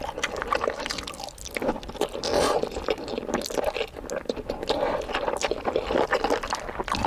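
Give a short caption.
Close-miked eating sounds: chewing and crunching on handfuls of rice topped with crispy fried onions and curry, with small biting crackles throughout.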